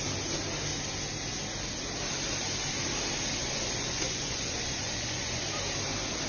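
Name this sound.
sewing machine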